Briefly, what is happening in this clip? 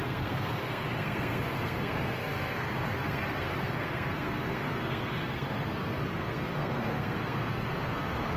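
Steady traffic noise of a busy city street, mostly motorbikes passing.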